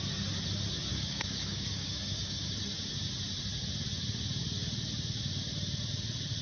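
Steady high-pitched drone of insects in the trees over a low, even hum, with a single faint click about a second in.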